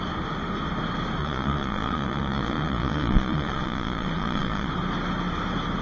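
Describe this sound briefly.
Racing kart engine idling steadily while the kart sits stationary, muffled as heard by an onboard camera.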